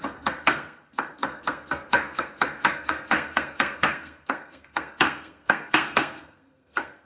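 Chef's knife dicing a carrot on a wooden chopping block: quick, even knife strikes on the wood, about four to five a second, that stop for a moment near the end before one more strike.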